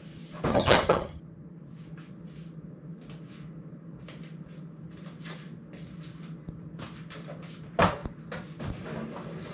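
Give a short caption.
Household rummaging: a drawer and cupboard opened and closed and objects handled and set down, giving irregular knocks and clatters, a few of them louder, over a steady low hum.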